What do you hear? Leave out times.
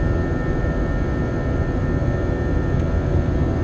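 Airbus A321 cabin noise while climbing after takeoff: the steady rumble of the jet engines and rushing air, with a few faint steady whining tones over it.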